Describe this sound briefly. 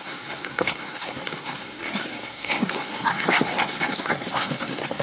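A small dog whimpering and yipping in short bursts, over scattered footfalls on a muddy trail.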